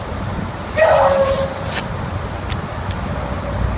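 A single short yelp, like a dog's, about a second in. Two faint clicks follow near the end.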